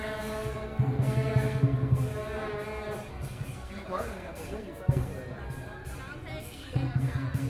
Taipei, Taiwan - Traditional temple festivals
Wanhua District, 貴陽街二段199號